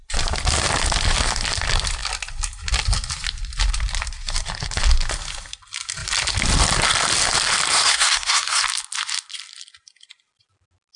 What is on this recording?
Receipt Crinkle
Recorded for The Super Legit Podcast, this is the sound of receipt paper being uncrinkled from a balled-up state, crumpled back up again, and moved back and forth between these states with some breaks to generally smooth out and rustle the paper as though interacting with it.